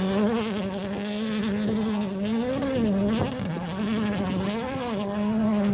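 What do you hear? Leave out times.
Rally car's turbocharged four-cylinder engine at full stage pace on a dirt road.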